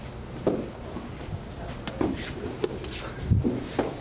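Training-hall ambience: a steady low hum with faint scattered voices and a few light clicks and knocks as a group practises.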